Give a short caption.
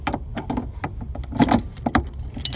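Keys jangling on a key ring and scattered sharp clicks and taps.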